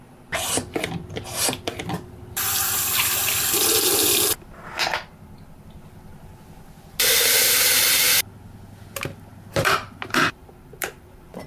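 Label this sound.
pouring water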